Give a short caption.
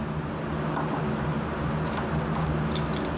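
Irregular light clicks and ticks of a hand screwdriver with a T25 Torx bit turning out the screws of a motorcycle fuel-tank console.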